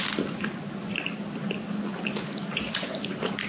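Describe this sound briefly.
Close mouth sounds of people chewing milk chocolate: soft, irregular clicks and smacks.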